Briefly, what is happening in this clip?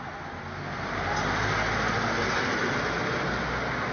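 Street traffic noise.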